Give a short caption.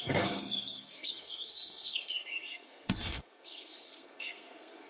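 Small birds chirping and singing throughout.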